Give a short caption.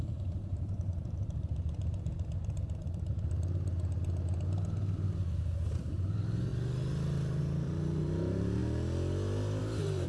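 A 2006 Ducati Monster 620's air-cooled V-twin engine riding through the gears, its pitch rising and falling several times as the throttle is opened and rolled off.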